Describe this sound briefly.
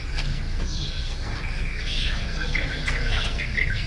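Many small birds chirping and trilling together in a morning chorus, with short quick calls overlapping throughout. A steady low rumble runs beneath.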